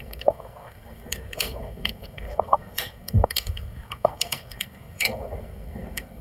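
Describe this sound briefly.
Rubber loom bands being lifted up and over clear plastic loom pegs: scattered small clicks and snaps at irregular intervals as the bands are stretched over the pegs and spring back.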